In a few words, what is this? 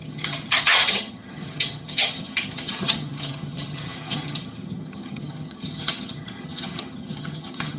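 masking tape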